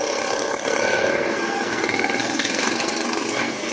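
A vehicle engine running close by with a fast, even rattle.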